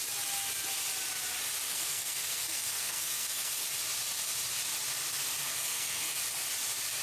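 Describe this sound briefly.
Frog pieces sizzling in hot oil in a nonstick frying pan as they are stir-fried with chopsticks, a steady hiss.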